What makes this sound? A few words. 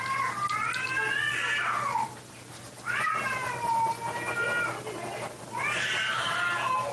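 cat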